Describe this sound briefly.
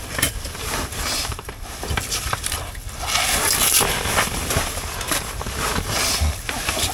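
Firewood and birch bark being handled beside a small wood stove: irregular knocks, light clatter and rustling.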